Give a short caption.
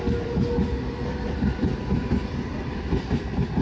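An Eastern Railway EMU local train's coaches roll past at close range, the wheels clacking over the rail joints in a quick, uneven run of knocks.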